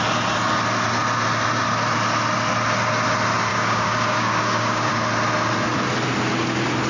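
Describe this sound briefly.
Hop combine running steadily as it works along the hop rows, heard from the operator's seat.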